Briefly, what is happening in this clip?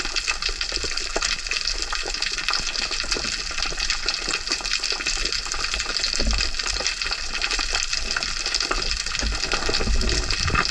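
Underwater ambience heard through a GoPro's waterproof housing: a steady crackling hiss.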